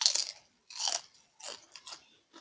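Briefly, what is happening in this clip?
Eating sounds from rice and daal eaten by hand: chewing, and fingers squishing rice and scraping across plates, in short irregular bursts.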